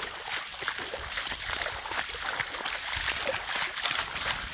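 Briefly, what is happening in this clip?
Steady splashing of feet and a dog's paws wading through shallow floodwater over a road, with a steady rush of moving water behind it.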